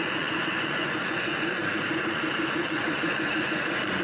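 Standing MEMU train's power car running steadily at rest, a constant machine hum with a rapid, even pulse.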